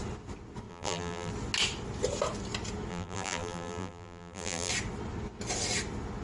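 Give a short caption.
Kitchen handling sounds of ingredients going into a glass mixing bowl: a string of sharp clinks and taps of glass and utensils against the bowl.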